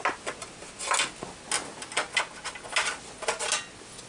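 A dozen or so light, irregular clicks and knocks as the clip-on top cover of a Shuttle DS61 mini PC is unclipped and lifted off its chassis.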